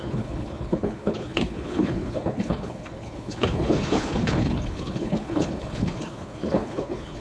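Passenger train running, heard from inside the carriage: a steady rumble with the wheels clicking over the rail joints, and a louder rushing swell about four seconds in.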